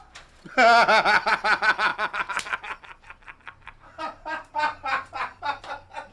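A man laughing hard in a rapid string of pulses, starting about half a second in, loud at first and trailing off into softer, sparser chuckles.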